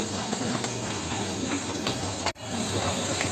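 Gram-flour and sugar-syrup batter for Mysore pak bubbling in a pan on the stove as it is stirred: a steady soft crackle with small pops. The sound drops out for an instant about two-thirds through.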